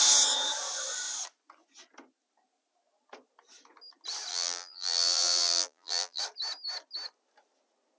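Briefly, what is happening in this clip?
Cordless drill boring through a thin shim into plywood.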